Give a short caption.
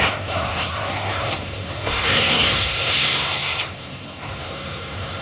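Henry cylinder vacuum cleaner running while its metal wand is worked over carpeted stair treads, with a steady motor hum. Quick back-and-forth scrubbing strokes come first.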